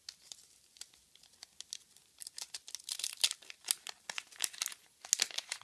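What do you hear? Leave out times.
Pink wax-paper wrapper of a 1985 Garbage Pail Kids pack being torn open and crinkled.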